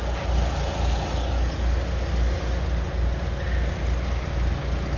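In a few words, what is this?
chipping hammer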